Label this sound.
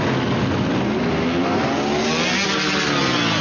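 vehicle engine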